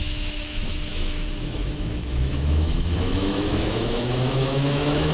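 Moscow Metro 81-717.5 train pulling away from a station, heard from inside the car: the rumble builds with a knock about half a second in, and from about halfway the traction motors' whine rises steadily in pitch as the train gathers speed.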